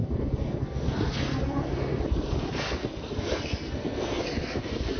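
Wind buffeting the microphone on the deck of a moving harbour ferry, over the rush of its wake water and the low hum of its engine, which fades about two seconds in.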